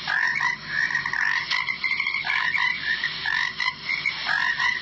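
Frog croaking, call after call in quick succession.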